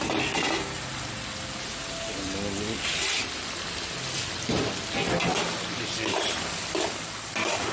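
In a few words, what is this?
stirring wok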